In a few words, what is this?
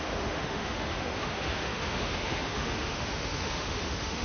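surf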